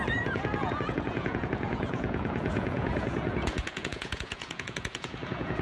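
Recorded rapid automatic gunfire: a long, steady string of shots. About two-thirds of the way through, a sharper, faster burst of about a second and a half cuts in over it, which the analyst takes for a second gun firing at the same time rather than an echo.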